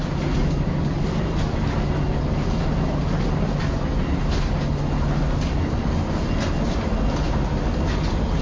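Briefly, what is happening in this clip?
Jet bridge ambience: a steady low mechanical hum and rumble, with scattered knocks and clicks as passengers walk through the aerobridge.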